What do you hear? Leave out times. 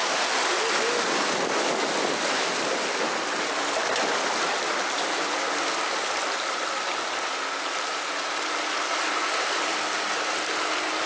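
Water rushing and splashing as a Land Rover Discovery 2 pushes a bow wave through a flooded creek crossing: a loud, steady hiss of spray.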